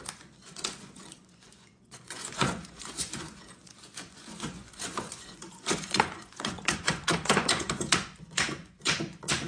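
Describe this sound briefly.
Metal pry bar prying at old wooden beadboard paneling and its nails.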